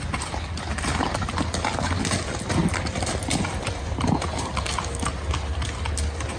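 Hooves of two ridden horses clip-clopping on a gravel path: a run of light, uneven hoof falls, one a little louder about four seconds in.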